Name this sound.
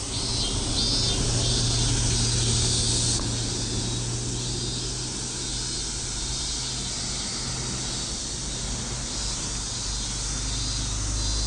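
bus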